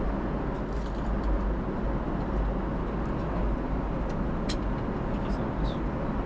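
Steady cabin noise of a Boeing 777-300ER in flight: an unbroken, low-heavy rush of airflow and engine noise heard from inside the cabin. A faint click comes about four and a half seconds in.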